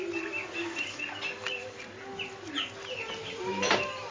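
Chickens clucking, with many short high chirps repeating throughout and a sharp click near the end.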